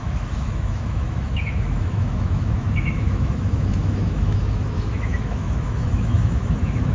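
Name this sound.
bird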